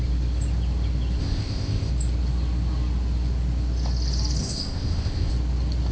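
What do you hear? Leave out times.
Forest ambience: a steady low hum under a thin, steady high drone like insects.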